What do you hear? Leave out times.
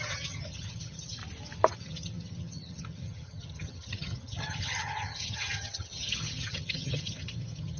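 Water poured from a plastic jug over peeled mushrooms in a perforated aluminium colander, running through and splashing onto concrete.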